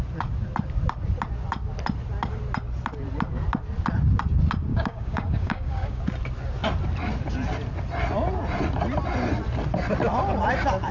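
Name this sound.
hatchet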